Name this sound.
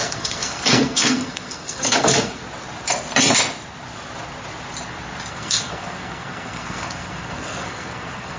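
weight machine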